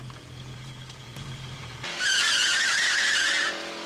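Movie soundtrack of a car: a low engine hum, then about two seconds in a loud tyre squeal with a wavering high pitch that lasts about a second and a half.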